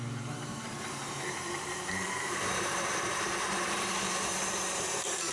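KitchenAid tilt-head stand mixer motor running, kneading a stiff cannoli-shell dough in its steel bowl with a steady whirr. There is a click about four and a half seconds in, and then the whirr fades.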